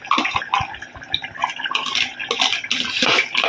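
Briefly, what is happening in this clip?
Steel spoon scraping and tapping in a plastic bowl as thick whipped yogurt and cream is scooped out, with wet plops and irregular clicks as it drops into a clay cooking pot.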